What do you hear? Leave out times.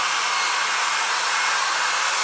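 Handheld electric hair dryer blowing steadily on an animal's fur, a constant rush of air with a faint high whine from its motor.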